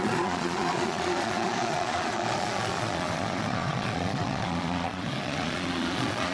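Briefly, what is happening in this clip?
A pack of late model stock cars racing on an oval track, many V8 engines running together at speed. The combined engine note rises and falls in long sweeps as the field circles the track.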